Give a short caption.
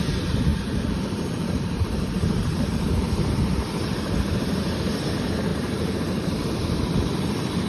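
Light helicopter's turbine engine running at ground idle: a steady, unbroken rushing drone with a faint thin whine held at one pitch.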